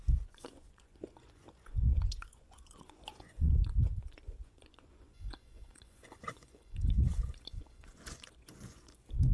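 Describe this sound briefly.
Close-miked chewing and biting.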